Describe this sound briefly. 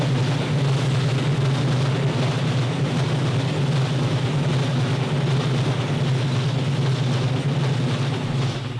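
Freight train of tank wagons passing close by.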